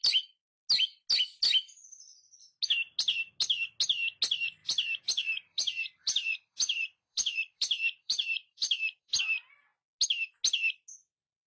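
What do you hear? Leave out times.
Long-tailed shrike singing loudly.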